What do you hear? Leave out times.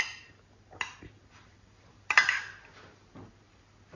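A metal utensil ticking faintly against a coffee mug while raw eggs are whisked in it: scattered light clicks.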